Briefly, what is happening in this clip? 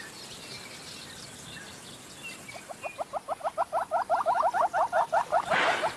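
Southern yellow-billed hornbill calling in its wing-spread display.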